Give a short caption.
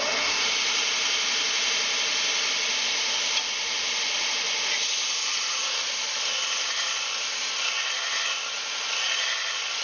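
Belt sander running.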